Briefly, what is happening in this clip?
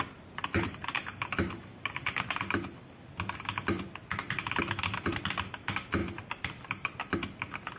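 Typing on a modded Royal Kludge RK84 mechanical keyboard: lubed and filmed Durock EV-01 tactile switches, PBT keycaps, lubed plate-mounted stabilizers and a foam-and-tape mod. Fast, continuous keystrokes with a couple of brief pauses.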